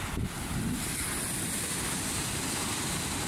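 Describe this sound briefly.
Surf washing and foaming over a rocky reef, a steady rush of water with wind buffeting the microphone.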